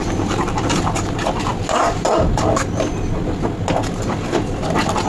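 A spatula stirring and scraping through wet yogurt-and-spice paste in a metal kadai, with a couple of louder scrapes about one and a half and two seconds in.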